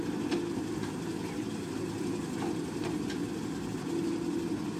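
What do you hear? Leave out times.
JCB 3DX backhoe loader's diesel engine running steadily while the backhoe arm digs rock and swings it to the tipper truck. A few sharp knocks of bucket and stone are heard along the way.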